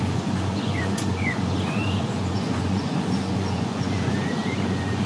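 Low steady hum of the excursion ship's engines as it pulls away from the quay, with a slow throb in it. A few short bird chirps sound over it.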